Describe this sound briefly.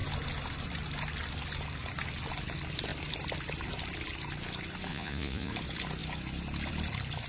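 Water trickling and pouring steadily, as in a bath being given to a small caged parrot.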